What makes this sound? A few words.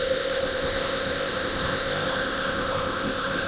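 electric drill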